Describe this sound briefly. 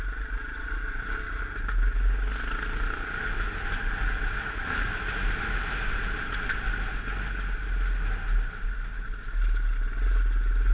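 KTM off-road motorcycle engine running steadily as the bike is ridden over a rough, stony track, with a strong constant low rumble underneath.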